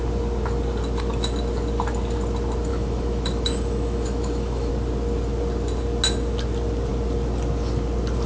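A French bulldog eating from a metal food bowl: the bowl gives a few sharp, ringing clinks, the loudest about six seconds in.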